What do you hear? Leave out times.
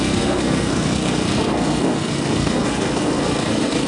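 KTM dirt bike engine running while the bike is ridden over a rocky trail, its note holding fairly steady throughout.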